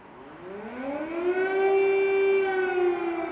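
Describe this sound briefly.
Civil defence air raid siren sounding one wail.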